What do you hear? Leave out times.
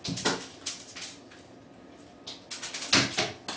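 Irregular knocks and clatters, about a dozen, from a cat scrambling about in an empty plastic bathtub and reaching up at the metal grab bar.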